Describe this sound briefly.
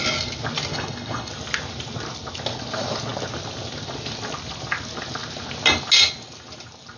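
Metal ladle clinking and knocking against metal pots now and then, over the steady hiss of syrup simmering around a bread dessert in its pan.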